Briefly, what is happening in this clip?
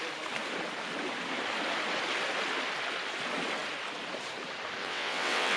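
Sea waves washing onto the shore.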